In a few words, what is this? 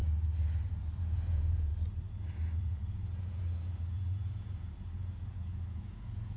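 vehicle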